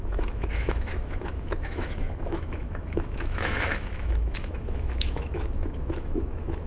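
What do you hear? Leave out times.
Close-miked mouth sounds of someone eating vegetables: biting and chewing with many small crunches and wet clicks.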